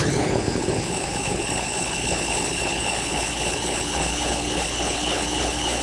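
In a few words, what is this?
blender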